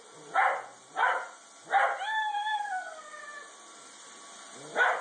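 Italian Greyhound barking sharply, three quick barks, then a fourth that stretches into a drawn-out howl falling in pitch for about a second and a half, and one more bark near the end.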